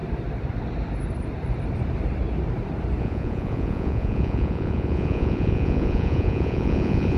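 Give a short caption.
R62A subway train on a steel elevated line, rumbling louder as it approaches, with thin wheel squeals.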